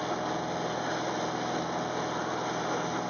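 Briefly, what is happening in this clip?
Speedboat engine running steadily at speed, a constant hum under the rush of wind and water, heard from on board.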